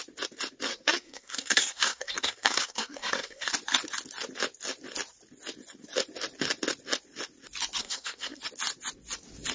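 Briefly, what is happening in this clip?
Lump charcoal being bitten and chewed.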